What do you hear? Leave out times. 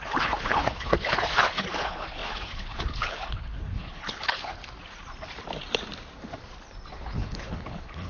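Water splashing and dripping from the blade of a stand-up paddle as it is stroked through the river.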